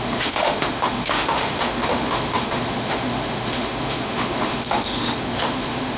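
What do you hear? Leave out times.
A dog walking in boots, its booted paws making irregular light taps and scuffs, over a steady low hum.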